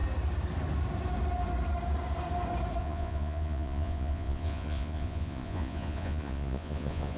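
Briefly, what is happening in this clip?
BNSF freight train passing close by.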